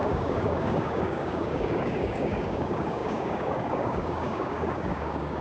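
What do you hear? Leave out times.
Wind noise on a helmet-mounted microphone while riding alongside road traffic.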